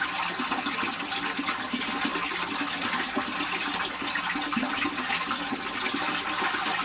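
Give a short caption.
Steady rushing noise like running water.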